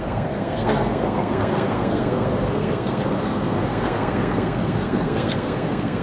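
Summer countryside ambience: insects buzzing steadily over a field, with a couple of faint short high chirps.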